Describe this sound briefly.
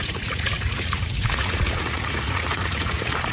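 Water pouring from an outdoor yard hydrant and splashing onto the ground in a steady trickle.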